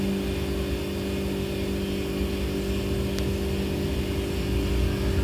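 A steady low electrical hum with a few even tones over a faint rumble.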